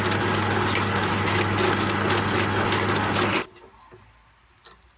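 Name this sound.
drill press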